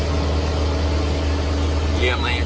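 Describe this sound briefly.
Truck engine and road noise heard from inside the cab while cruising at highway speed: a loud, steady low drone.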